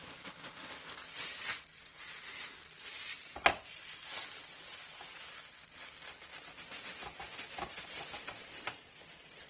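A plastic bag of small glass beads crinkling as it is handled and poured into a tin can, the beads rattling down onto steel wool. A single sharp click about three and a half seconds in.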